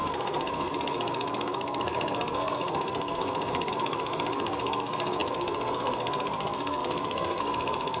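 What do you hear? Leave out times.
Film projector running: a steady mechanical whir with a fast, even clatter from the film-advance mechanism and a constant tone underneath.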